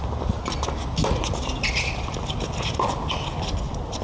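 Tennis ball being struck and bouncing during a doubles rally: a few sharp knocks spread over the first three seconds, the loudest about three seconds in, over faint background noise.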